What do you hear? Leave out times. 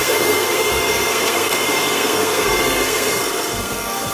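Electric stand mixer running steadily, its whisk beating egg whites in a steel bowl with an even motor whir.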